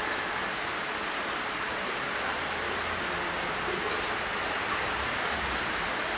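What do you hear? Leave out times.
Heavy rain pelting a paved street in a downpour: a steady, dense hiss of drops splashing on the wet road surface.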